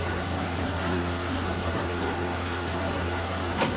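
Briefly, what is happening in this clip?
Steady low mechanical hum with an even hiss, like a running fan or air-conditioning unit.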